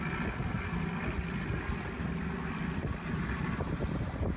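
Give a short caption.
Wind buffeting the microphone in uneven gusts, over the steady drone of motorboat engines running in the inlet.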